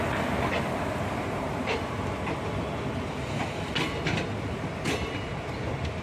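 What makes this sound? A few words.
train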